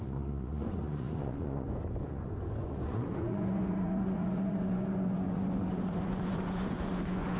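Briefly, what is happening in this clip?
Jet ski engine running at low speed.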